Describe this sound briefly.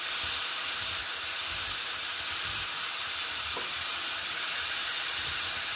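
Handheld angle grinder running steadily with a high whine while grinding a PVC piece smooth.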